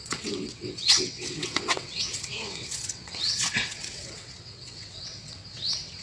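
A baby macaque's short, high squeaks, each rising in pitch, come every second or two, with a few low grunts about half a second in. Dry leaves crunch and rustle underfoot.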